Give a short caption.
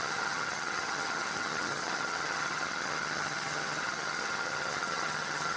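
Engine and belt drive of a 1968 Stothert and Pitt W28 Mk1 roller running on test.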